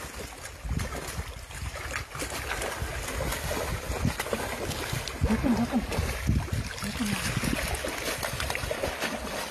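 A hooked fish thrashing and splashing at the water surface as it is played on a rod, over a low wind rumble on the microphone.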